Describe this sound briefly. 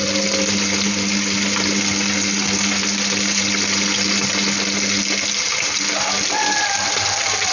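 Chunks of fish frying in hot oil in a pan.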